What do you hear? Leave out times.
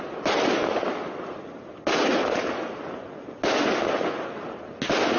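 A 200-shot 0.8-inch fireworks cake firing.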